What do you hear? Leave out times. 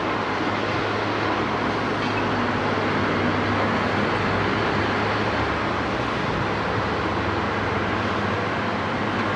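Terex hydraulic crawler excavator's diesel engine running steadily under load with a low, constant hum while its sorting grab works in the roof beams.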